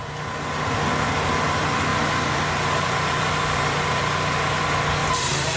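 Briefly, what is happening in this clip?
High-pressure water jet from a pressure washer's twin-headed turbo lance blasting moss and grime off concrete block paving, a steady hiss over the low hum of the machine.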